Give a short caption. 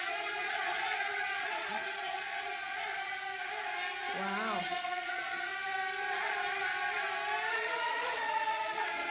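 Sharper Image Air Racer 77 quadcopter's four small propeller motors whining in flight, the pitch wavering up and down as the throttle changes.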